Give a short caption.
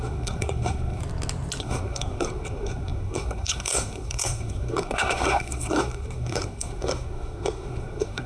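Close-up chewing of crisp toasted sesame rice cracker (bánh đa) with shrimp and green mango salad: a run of sharp, irregular crunches.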